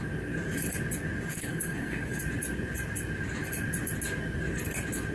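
Grooming scissors snipping through a standard poodle puppy's curly coat: faint, irregular snips, about three a second, starting about a second in.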